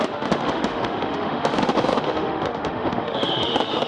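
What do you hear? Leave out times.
Fireworks and firecrackers going off in a dense, continuous crackle of rapid bangs.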